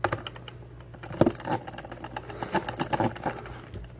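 Plastic Transformers Bumblebee toy figure being handled and worked, its hard plastic parts giving a run of irregular light clicks and taps. The sharpest click comes about one and a half seconds in.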